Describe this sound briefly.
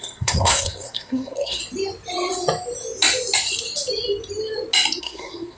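Spoons and forks clinking and scraping against plates during eating, an irregular series of sharp clicks.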